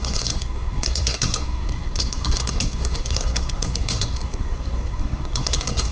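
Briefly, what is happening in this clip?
Computer keyboard typing in quick runs of keystrokes with short pauses between runs, over a faint steady low hum.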